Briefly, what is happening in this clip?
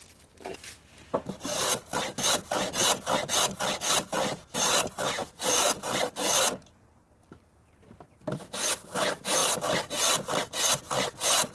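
Metal bench plane shaving the edge of an MDF plate, trimming it down to a marked line.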